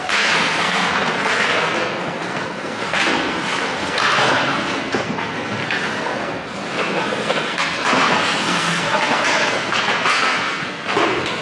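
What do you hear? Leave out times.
Ice hockey play on an indoor rink: skates scraping the ice, with repeated sharp clacks and thuds from sticks and puck, and indistinct shouting voices.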